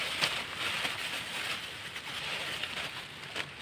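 Light rain falling on a flooded pool, a steady hiss with a few sharp drip clicks.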